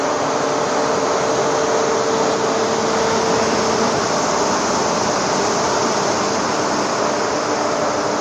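Large axial fans of a mobile corn dryer running: a steady rush of moving air with a faint, even hum, one tone of which fades about three and a half seconds in.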